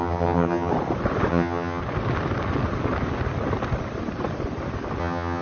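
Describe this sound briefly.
Strong wind buffeting the microphone: a low rumbling noise that swells and dips in gusts.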